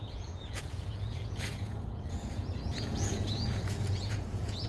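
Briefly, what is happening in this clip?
Footsteps crunching through dry fallen leaves and twigs on a forest floor, with small birds chirping high above.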